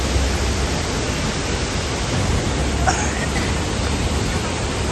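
Steady rushing roar of a wide waterfall, water pouring over a broad rock ledge and heard as an even, unbroken hiss.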